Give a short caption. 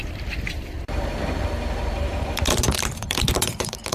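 A car running with a steady low rumble.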